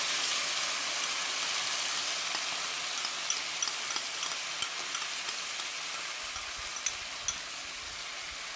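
Chicken pieces frying in hot vegetable oil in a non-stick pan, sizzling after a dark sauce is poured over them, with scattered small pops. The sizzle fades gradually as the sauce cools the oil.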